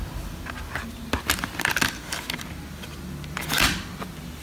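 A DVD being handled in a plastic multi-disc case: a few light clicks, then one sharp plastic click a little before the end.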